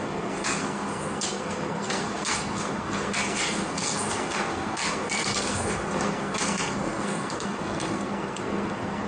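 Metal forearm crutches clicking and clinking irregularly as they are lifted and set down on a stone floor with each step, busiest from about a half to six and a half seconds in.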